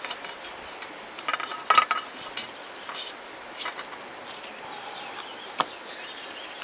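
Light clinks and knocks of a knife and bacon against a small metal camp pot as the bacon is handled for frying, loudest in a short cluster about one and a half seconds in.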